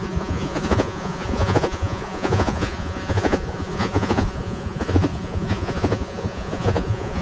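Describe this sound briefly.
A 15-inch-gauge steam-hauled passenger train running along the track, heard from on board.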